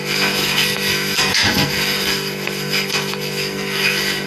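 A hand rubbing cooking oil over a metal baking tray: faint rubbing with a few light ticks against the metal, over a steady low hum.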